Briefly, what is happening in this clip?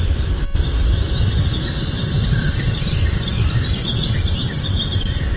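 Outdoor ambience on a webcam microphone: a steady low rumble with faint, distant birdsong chirping throughout.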